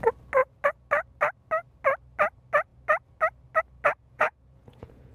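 Turkey yelping: a run of about fourteen loud, evenly spaced yelps, about three a second, stopping about four and a half seconds in.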